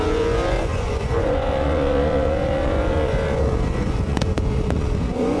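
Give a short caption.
BMW E92 M3's 4.0-litre V8, fitted with an Eventuri carbon intake and a Dinan catless exhaust, accelerating through the gears. The engine note climbs in pitch, drops at each upshift and climbs again, over and over.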